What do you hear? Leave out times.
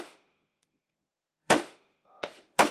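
A string of gunshots during a timed 3-gun competition stage, with dozens of shots fired singly and in quick pairs and short pauses between groups. The steel targets ring on hits.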